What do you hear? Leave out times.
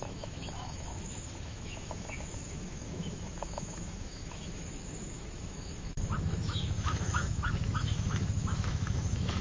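Steady high-pitched buzzing of insects.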